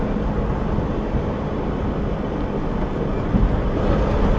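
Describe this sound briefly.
Sprinter 4x4 van driving slowly over a rough dirt and rock trail: the engine runs steadily under load while the tyres rumble and crunch over the ground.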